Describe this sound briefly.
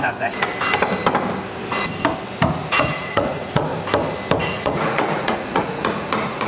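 Mallet striking the handle of a putty knife wedged under a large 3D-printed carbon-fibre ABS longboard deck, driving the blade under to free the print from the printer bed.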